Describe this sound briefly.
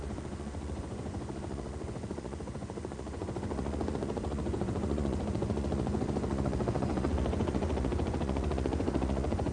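UH-1 Huey helicopter in flight: a steady drone of the turbine and main rotor, with an even, low rotor beat.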